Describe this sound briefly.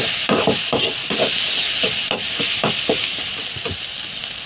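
Spice masala sizzling in hot oil in a metal kadhai while a metal spatula stirs and scrapes it, with repeated clacks of spatula on pan.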